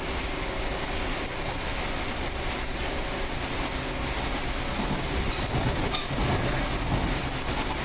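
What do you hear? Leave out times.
Riding inside an Echizen Railway electric train running between stations: continuous rumble of wheels on rail with a faint steady hum.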